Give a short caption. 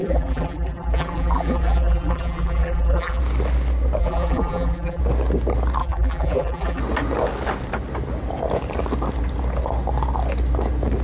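Xylitol pellet gum being chewed close to a clip-on microphone: a constant run of irregular wet smacks and small clicks from the mouth, over a steady low hum.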